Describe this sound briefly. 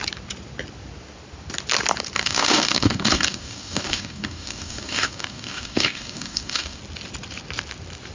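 Hands working slime and bead-filled floam: crackling, sticky handling sounds as it is squeezed from plastic tubs and pulled, in several bursts with quiet gaps.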